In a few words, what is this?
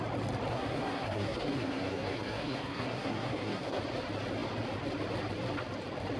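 track bicycle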